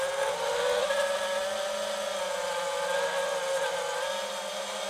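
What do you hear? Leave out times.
FPV quadcopter's motors and propellers whining in flight, the pitch wavering up and down with the throttle.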